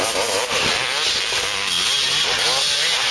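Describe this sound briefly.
Suzuki RM two-stroke dirt bike engine revving up and down again and again as it is ridden hard around tight turns.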